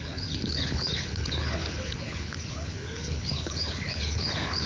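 Small birds chirping, many short high notes in quick succession, over a low steady outdoor rumble.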